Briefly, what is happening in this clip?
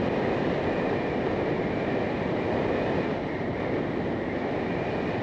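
Motorcycle under way at a steady speed: a dense, steady rush of wind and road noise, with no revving or gear changes.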